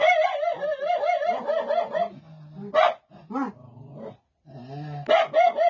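An animal howling in long, quickly wavering cries, with a few short yelps between them.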